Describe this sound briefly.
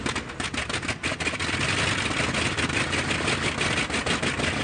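Bristol Hercules 14-cylinder supercharged radial aero engine being started on a test stand.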